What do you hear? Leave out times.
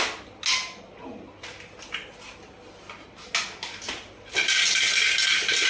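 Plastic clicks, knocks and rattles of a toy AK-style BB rifle being handled and put together, its magazine and stock pieces fitted onto the body. Scattered single clicks.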